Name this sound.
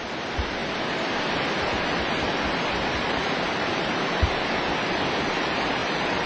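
waterfall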